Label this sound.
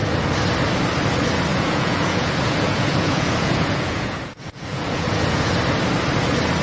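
waterfall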